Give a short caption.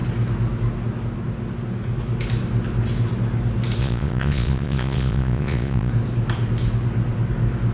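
Ratchet wrench clicking in short runs with pauses between, as the nuts are run down onto the cylinder head studs of a Farmall Super C, over a steady low hum.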